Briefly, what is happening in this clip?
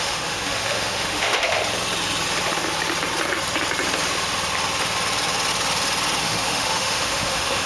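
Forklift engine running at a steady idle, with a few knocks as a large wooden crate is shifted on a steel flatbed trailer deck.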